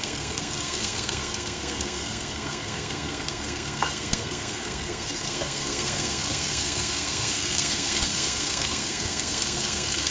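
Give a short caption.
Garlic sizzling in hot oil in a nonstick pan, a steady frying hiss over a low hum.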